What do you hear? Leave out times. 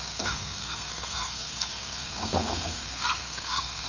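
Chopped onion and green pepper sizzling in butter in a cast-iron skillet, with a metal fork scraping and clicking against the pan as it stirs.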